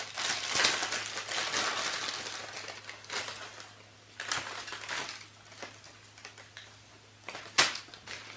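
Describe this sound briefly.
Crinkling and rustling from something being handled by hand.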